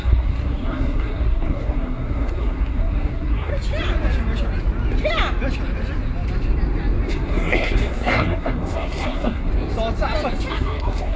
Huangxing Park, Shanghai - Shuttlecock
A group of old people are shuttlecock, Binaural recording, Zoom H6+ Soundman OKM II
Shanghai, China, November 2013